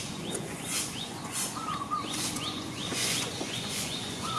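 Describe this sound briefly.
Outdoor ambience.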